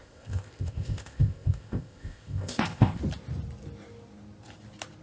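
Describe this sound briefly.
Trading cards handled on a tabletop.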